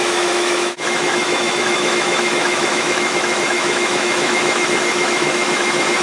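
Vacuum motor running steadily, a constant whine over a rush of air; its airflow is running a wooden reciprocating air engine through a hose. The sound drops out for an instant about half a second in.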